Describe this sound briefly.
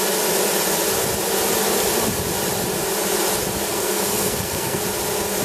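Many honeybees fanning their wings together, a steady buzzing hum. The fanning signals that the queen has entered the hive.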